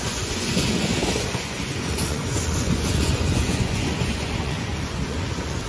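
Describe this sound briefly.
Loaded open-top freight cars of a freight train rolling past, with the steady noise of steel wheels on the rails.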